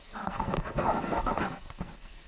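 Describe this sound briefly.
A kayak being worked into shallow water among reeds and lily pads.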